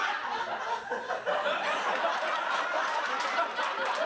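Audience laughing, with a few sharp claps from about two seconds in.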